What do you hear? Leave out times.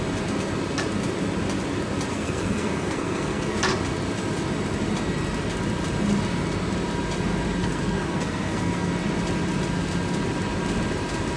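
3D lens and hologram film embossing machine running steadily, its rollers carrying PET film.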